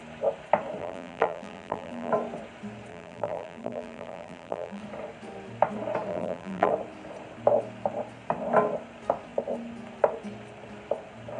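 Wooden spatula stirring diced onion and garlic in a nonstick frying pan, scraping and knocking against the pan in quick, irregular strokes.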